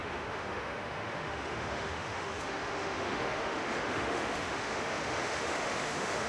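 Jet engine noise from an Airbus A380's four Rolls-Royce Trent 900 turbofans at takeoff thrust as the aircraft lifts off: a steady rushing sound that grows slightly louder from about one and a half seconds in.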